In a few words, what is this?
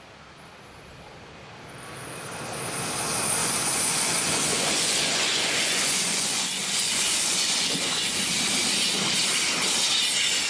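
train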